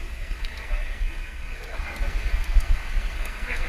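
Wind rumbling on a helmet-mounted action camera's microphone as the bicycle rides along, with indistinct voices of nearby cyclists and onlookers talking over it.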